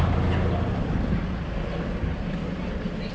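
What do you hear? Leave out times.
A small truck passing close by a bicycle.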